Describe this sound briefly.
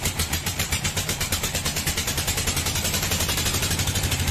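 A large vertical band sawmill running: a steady low machine drone with the band blade whirring.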